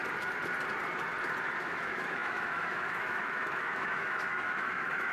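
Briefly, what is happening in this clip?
Märklin HO-scale model train running along the track: a steady whirring rumble of motor and wheels, with faint clicks.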